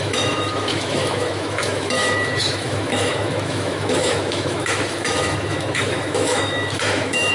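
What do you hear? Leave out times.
Steel spoon stirring sprouted moong beans in a steel kadhai, with a run of sharp metallic clinks and taps that ring briefly as the spoon strikes the side of the pan.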